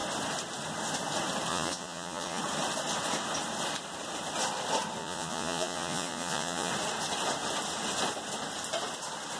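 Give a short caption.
Heavy rain mixed with small hail pouring onto grass, a concrete path and a flooded street: a steady, even hiss of countless drops, thick with fine ticks.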